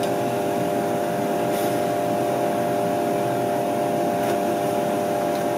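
A steady hum of several even tones, with a few faint clicks and taps as a butternut squash is pressed onto the tailstock centre of a milling machine's fourth axis and the tailstock is fixed.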